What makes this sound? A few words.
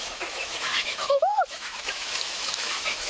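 child's voice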